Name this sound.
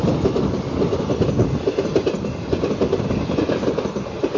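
train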